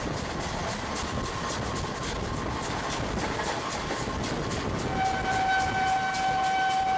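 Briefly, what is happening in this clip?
Two trains running side by side at speed, their wheels clattering rhythmically over the rail joints.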